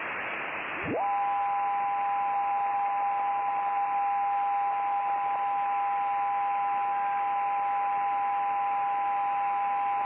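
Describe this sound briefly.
Kenwood HF transceiver's receiver on the 20 m band giving out a hiss of band noise.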